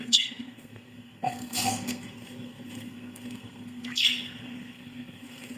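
Budgerigars chirping: two short, sharp calls, one just after the start and one about four seconds in, with a brief rustling burst around one and a half seconds in, over a steady low hum.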